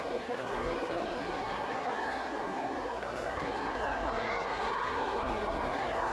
Gualaquiza, Ecuador - School at recess
While recording a documentary, I sat on the middle of the school´s courtyard and recorded this with TASCAM DR100